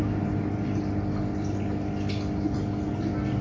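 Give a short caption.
Aquarium filter running: water trickling and dripping over a steady hum, with faint small ticks.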